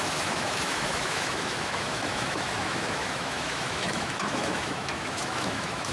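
Small waves washing over a shallow sandy beach, a steady hiss, with a few short sharp sounds on top, the loudest about four and a half seconds in.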